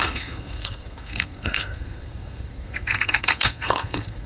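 Scissors snipping through thin cardstock, a few quiet cuts with the busiest run of snips about three to four seconds in.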